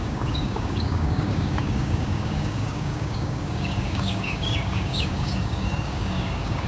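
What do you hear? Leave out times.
Birds calling in the background, including a thin held whistle and a few short chirps, over a steady low hum.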